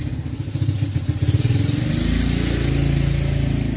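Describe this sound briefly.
A motor vehicle engine running, its pitch shifting up and down as it speeds and slows.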